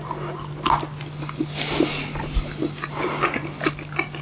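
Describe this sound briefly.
Close-miked chewing and biting of chocolate candy bars and cake.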